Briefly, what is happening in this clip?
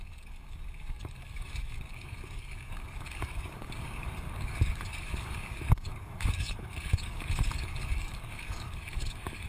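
Mountain bike rolling fast down a dirt and gravel trail: a continuous rumble of tyres on loose gravel, with the bike rattling over bumps.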